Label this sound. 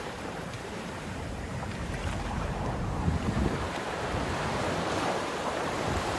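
sea waves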